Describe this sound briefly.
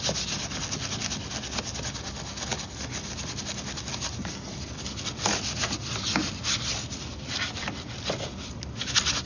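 Detailing brush scrubbing a grey plastic door panel and the slats of its small vent, wet with all-purpose cleaner: a steady scratchy rubbing of bristles on plastic, in irregular strokes.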